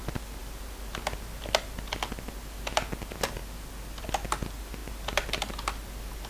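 Typing on a computer keyboard: individual keystrokes clicking in short, irregular runs with brief pauses between them.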